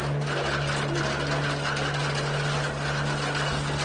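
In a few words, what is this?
engine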